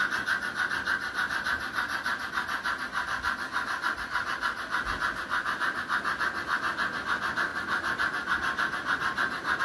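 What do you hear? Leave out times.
HO-scale model train running on sectional track, its metal wheels rolling and the drive running as a steady whir that pulses quickly and evenly.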